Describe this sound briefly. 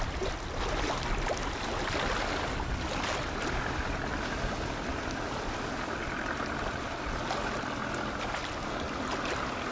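Rushing, splashing river water with surges of wash as the Vietnam Fisheries Resources Surveillance ship KN-290 passes and its bow wave churns the water.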